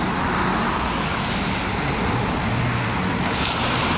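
Steady drone of distant racing jetboat engines, heard as a low hum under a constant outdoor noise, with no single pass standing out.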